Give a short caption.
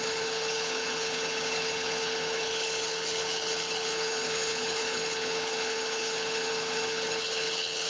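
A small electric power tool running with a steady whine while a small piece of petrified wood is pressed to its spinning wheel.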